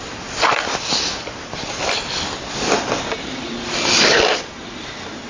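A sealed cup of Jagarico potato sticks being handled and turned over in the hands: rustling and scraping against the cup, with a sharp one about half a second in and a louder, longer one near the end.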